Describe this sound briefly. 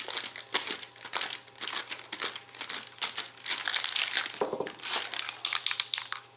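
Aluminium foil being crumpled and pressed down on wet paint, a dense irregular crackling.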